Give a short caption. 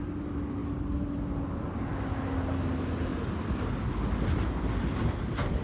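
Road traffic passing close by on a rough, partly unpaved road: trucks, cars, minibuses and a motorcycle drive past, engines running and tyres rolling.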